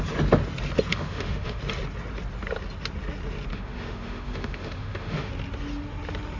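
Scattered small clicks and knocks of hands handling a car battery's cable and terminal hardware in its plastic tray, over a steady low background rumble.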